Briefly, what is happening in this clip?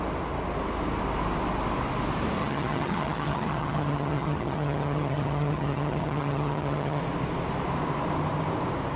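Tram running along its tracks.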